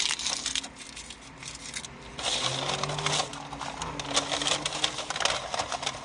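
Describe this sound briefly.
Paper receipt and fast-food bags and wrappers being handled.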